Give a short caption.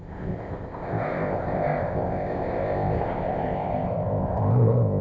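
A 4x4 SUV's engine revving up and down repeatedly under load as it climbs a sandy slope, with spinning wheels throwing sand.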